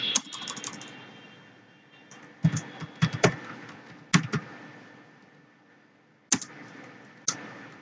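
Computer keyboard keys tapped in irregular clicks, some single and some in quick little runs, with pauses of a second or two between, as a password is typed.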